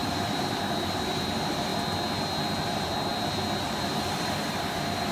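Automatic bucket-washing machine of a textile colour kitchen running: a steady mechanical hum and rush with a constant high-pitched whine.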